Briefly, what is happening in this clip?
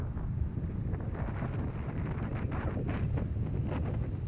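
Wind blasting on a GoPro's microphone while skiing down a groomed piste, a loud steady low rush. Over it, the skis' edges scrape and hiss on the packed, corduroy snow in irregular strokes as the skier turns.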